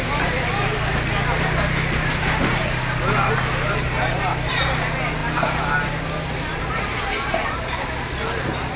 Walking through the traditional market, Construction noise, Traffic Sound
Yancheng District, Kaohsiung City, Taiwan, 16 May